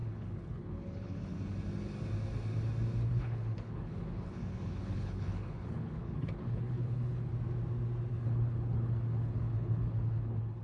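Volkswagen Golf R's turbocharged 2.0-litre four-cylinder pulling under acceleration through an ECS Luft-Technik aftermarket intake, heard from inside the cabin with the windows up. A steady low engine note with brief breaks about three and a half and six seconds in.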